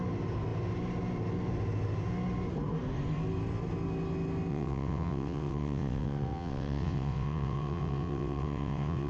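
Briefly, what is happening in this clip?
BMW E92 drift car's engine heard from inside the cockpit during a drift run. It is held at high revs, dropping and climbing again many times as the throttle is lifted and reapplied.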